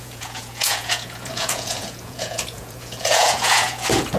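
Eating at the table: crab-leg shells being picked and cracked by hand over plates, a few sharp clicks and a louder crackling stretch a little past three seconds in, with a steady low hum underneath.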